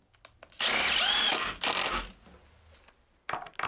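18V cordless driver driving a long wood screw into pine: a motor whine of about a second that rises and then drops in pitch, a shorter burst just after, then a few faint clicks near the end.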